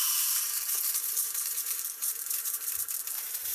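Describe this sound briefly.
Dry uncooked rice pouring from the spout of a plastic rice dispenser into a small clear plastic cup.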